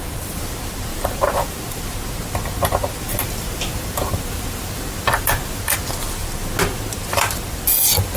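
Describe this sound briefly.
Small metal model-engine parts being handled with gloved hands and tweezers: scattered light clicks and taps.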